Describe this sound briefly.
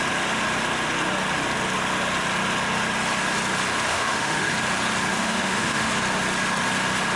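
Pontoon boat's outboard motor running steadily while under way: an even hum with a thin, steady high whine over it.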